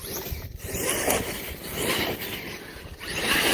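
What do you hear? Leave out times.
Arrma Outcast 8S BLX brushless RC truck driving over grass in bursts of throttle, its motor and drivetrain whining up and fading.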